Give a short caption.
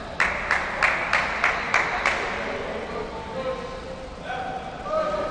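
Indistinct chatter of men's voices in a gym.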